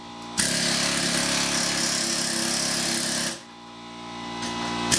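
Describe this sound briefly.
Pneumatic medium-barrel air hammer with an angled scaling chisel hammering against a concrete block wall, chipping plaster off. It runs in long steady bursts, cut by short pauses several times.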